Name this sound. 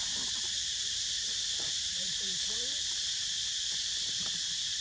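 insects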